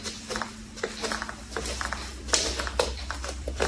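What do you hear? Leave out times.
Wooden floor creaking and clicking faintly under slow barefoot steps.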